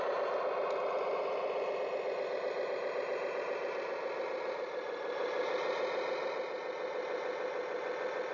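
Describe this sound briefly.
Diesel engine sound from the sound module of an RC model Liebherr 741 crawler dozer, running steadily as the dozer drives.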